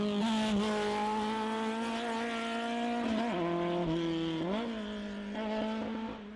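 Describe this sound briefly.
Classic racing car engines at full throttle, one car after another. The pitch climbs through each gear and drops back at every shift.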